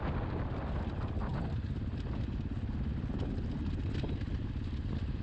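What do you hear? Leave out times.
KTM dirt bike engine running steadily on a downhill ride, with scattered knocks and rattles from the bike over rough ground.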